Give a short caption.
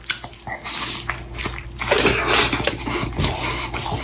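A person chewing a mouthful of burrito close to the microphone: irregular wet mouth clicks and breathing.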